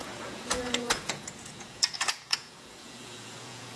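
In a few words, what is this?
air conditioner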